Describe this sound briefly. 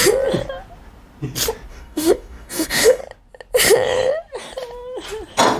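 A person sobbing and gasping in short, wavering cries broken by catches of breath.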